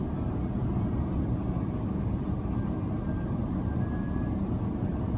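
Steady low rumble of an airliner's engines and rushing air, heard inside the passenger cabin during the descent to land.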